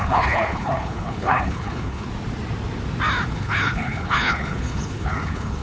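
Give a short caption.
Crows cawing: short, harsh calls repeated in runs of three or four, over a steady low background noise.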